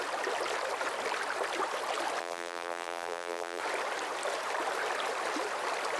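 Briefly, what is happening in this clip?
A river's current at medium strength: a steady rush of flowing water, with little splashes scattered through it.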